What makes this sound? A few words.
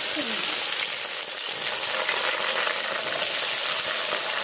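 frying vegetables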